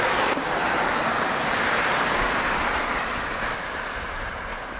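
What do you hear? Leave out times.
Shower spray running.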